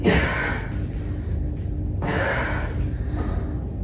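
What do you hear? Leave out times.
A woman breathing hard from exertion during a fast lunge-and-kick exercise.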